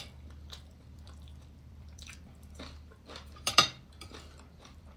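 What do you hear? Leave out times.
Tableware clinking during a meal: about seven sharp, scattered knocks of a spoon and dishes against a plate and glass bowl, with quiet chewing between them.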